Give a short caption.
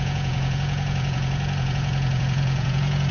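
1953 MG TD Mark II's 1250 cc XPAG four-cylinder engine starting from cold.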